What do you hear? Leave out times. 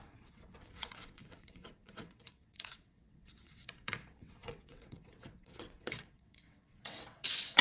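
Small screwdriver clicking and scraping on the screws of a Lenovo ThinkPad E14 Gen 2's display hinges as they are backed out, with the metal hinges clinking as they are lifted free. Scattered ticks throughout.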